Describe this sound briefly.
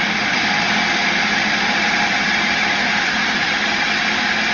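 Electric food processor running steadily, its blade grinding shelled walnuts into coarse crumbs.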